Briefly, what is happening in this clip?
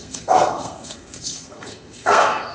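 A dog barking repeatedly, the barks often coming in pairs.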